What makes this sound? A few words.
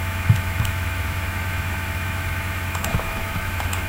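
keyboard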